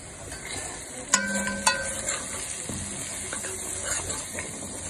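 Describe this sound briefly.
Ground spices and fried onions sizzling in hot oil in a stainless steel pan, while a metal slotted spoon stirs and scrapes them, clicking sharply against the pan many times.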